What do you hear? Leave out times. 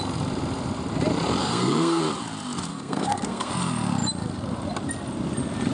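Trials motorcycle engines revving up and dropping back several times as riders work through rocky obstacles, with voices around them.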